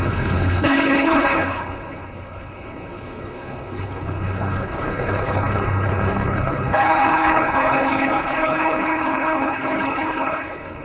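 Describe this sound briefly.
Street traffic.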